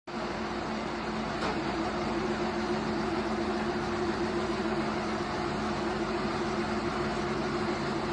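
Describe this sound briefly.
Silage round baler-wrapper machines running.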